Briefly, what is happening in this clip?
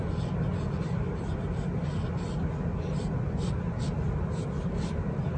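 Pencil scratching on paper in a run of short, quick strokes as a small window is sketched, over a low steady hum.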